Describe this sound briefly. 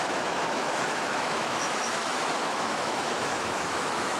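City street traffic noise: a steady wash of cars and trucks passing.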